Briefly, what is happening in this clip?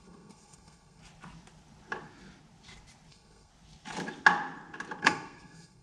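Metal spanner clicking and knocking on the sump drain plug of a Massey Ferguson 35X tractor as the plug is refitted and tightened. A few sharp, lightly ringing clicks.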